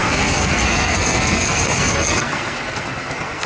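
Motor vehicle engine running, a steady rumble that eases off about two seconds in, with a single sharp click near the end.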